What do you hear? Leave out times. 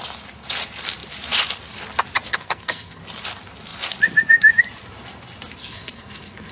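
Several dogs moving about on grass and dry leaves.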